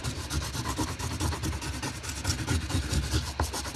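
Oil pastel being rubbed on paper, a faint, quick run of repeated scratchy strokes as a yellow stick colours in and blends an area.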